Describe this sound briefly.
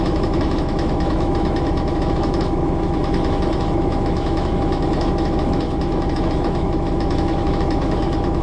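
Hastings DEMU diesel-electric unit's English Electric four-cylinder diesel engine running steadily as the train travels at speed, heard loud from the motor coach cab.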